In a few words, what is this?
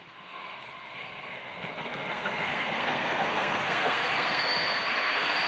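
steam train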